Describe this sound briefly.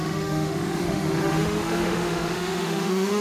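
QAV carbon-fibre racing quadcopter's electric motors and propellers whining in flight, heard from on board the craft. The pitch holds steady.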